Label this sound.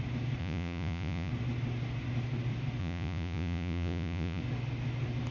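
hum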